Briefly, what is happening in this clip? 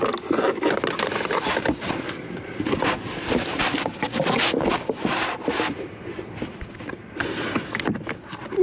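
Irregular plastic clicks, scrapes and rattles of hands and a screwdriver working at the blower motor module under the dash of a 2000 Jeep Grand Cherokee WJ, loosening it and pulling it and its wiring connector out of the HVAC housing.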